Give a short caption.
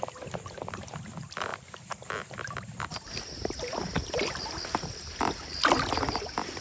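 Water lapping against a small inflatable boat, with scattered light clicks and knocks from fishing tackle being handled.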